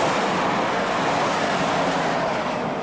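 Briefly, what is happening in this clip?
High-speed trains passing close at line speed in separate shots: rushing wheel-on-rail and air noise.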